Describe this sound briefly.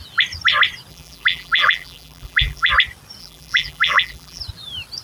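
Common quail calling: faint, short calls repeated in steady series, broken by bursts of sharper, higher notes in quick threes and fours.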